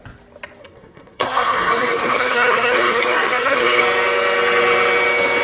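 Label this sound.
hand mixer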